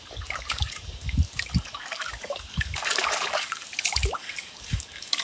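Lake water trickling and dribbling as a bottle is dipped in and filled at the water's edge, with small drips and splashes. A few low thumps are heard through it.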